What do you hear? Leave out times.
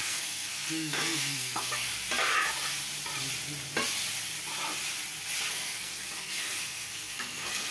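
Fusilli pasta and whole boiled eggs sizzling in hot oil in a frying pan while a metal spoon stirs and tosses them.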